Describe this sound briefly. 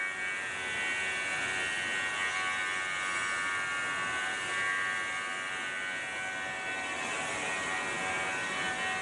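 Automated crosscut saw line running.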